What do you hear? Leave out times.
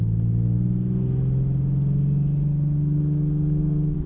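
Mitsubishi 3000GT VR-4's turbocharged 3.0 L V6, converted to a single turbo, running at around 2,500–3,000 rpm, heard from inside the cabin.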